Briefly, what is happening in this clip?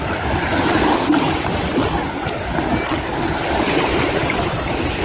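Small waves of the Adriatic Sea lapping and washing up on a sandy shore.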